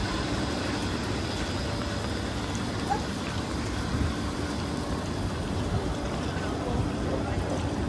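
Outdoor hot tub's jets running: steady bubbling and churning water with a low pump hum.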